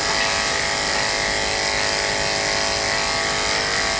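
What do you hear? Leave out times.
Corded electric pet clippers running with a steady buzz as they shave a poodle's coat, the tone shifting slightly a couple of times.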